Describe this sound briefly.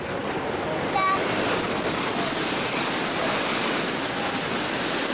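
Steady rush of the SS Badger's churning propeller wake below the stern, mixed with wind on the microphone.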